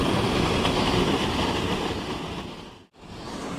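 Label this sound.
waterfall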